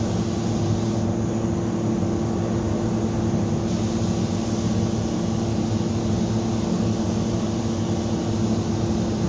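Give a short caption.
Spray booth ventilation running: a loud, steady machine drone with a constant hum.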